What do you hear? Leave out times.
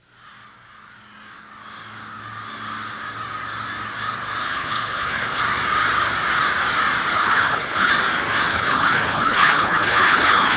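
A large flock of birds calling all at once in a dense, continuous din of overlapping calls.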